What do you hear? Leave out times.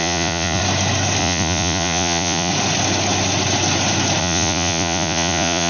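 Kubota Harvest King rice combine harvester running steadily while cutting ripe rice: its diesel engine gives a constant low hum under an even mechanical whir from the cutting and threshing machinery.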